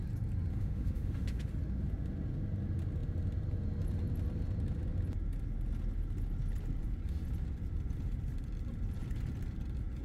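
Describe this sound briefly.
An engine running with a steady low rumble.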